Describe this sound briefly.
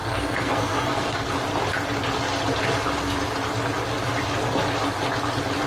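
Red chicken curry with almond and chironji paste cooking in the pan, simmering and sizzling steadily, with a few faint ticks and a steady low hum underneath.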